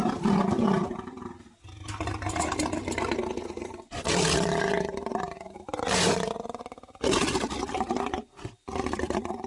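Big-cat roars and growls presented as the extinct Mosbach lion: a loud roar right at the start, then a string of separate deep roars with short gaps, the loudest about four and six seconds in.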